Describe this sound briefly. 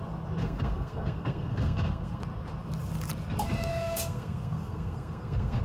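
PESA 620M diesel railcar running along the track: a steady low rumble with the clickety-clack of wheels over rail joints.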